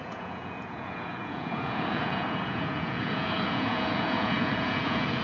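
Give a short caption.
Boeing 777-300ER's twin GE90 turbofan engines on landing approach: a jet rumble with a high fan whine that bends in pitch.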